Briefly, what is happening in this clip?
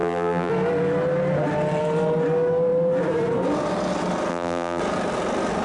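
Formula Renault 3.5 race cars' V8 engines running at low revs as the cars pull away down the pit lane, several engine notes at once.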